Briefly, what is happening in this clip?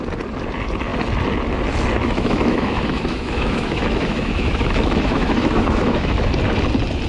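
Scott Ransom 900 mountain bike descending dirt singletrack: tyre rumble over the trail, rattle of the bike and wind buffeting the microphone.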